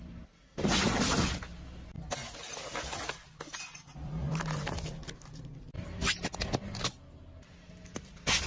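A car tyre rolling over and crushing objects: a run of separate crunching, cracking and snapping sounds, with glass breaking among them as a wall clock's glass face is crushed.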